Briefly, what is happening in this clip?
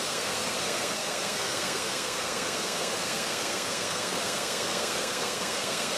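Whitewater of river falls and rapids rushing steadily, with no breaks or changes in level.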